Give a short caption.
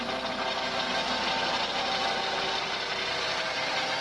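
Eurocopter EC155 twin-turbine helicopter flying low overhead, its turbine and fenestron whine steady over the rotor noise.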